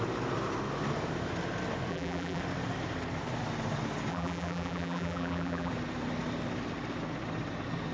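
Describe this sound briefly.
Piston engine and propeller of a vintage biplane running as the plane taxis off. The steady engine noise slowly fades as it moves away.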